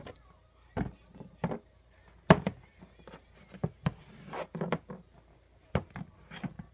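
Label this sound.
handling noise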